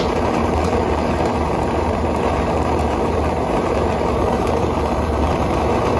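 Bernzomatic hand-held propane torch burning steadily as it heats a copper pipe joint to sweat solder onto it, with a short tick near the start.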